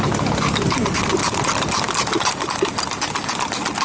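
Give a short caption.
Hooves of gaited horses clip-clopping rapidly on asphalt, a fast run of hoofbeats, over a steady low hum that shifts pitch a few times.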